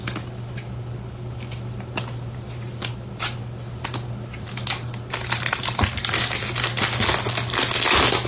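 Foil wrapper of a 2022 Bowman baseball card pack crinkling as it is handled and torn open: a few light ticks at first, then dense crinkling that is loudest about two-thirds of the way through.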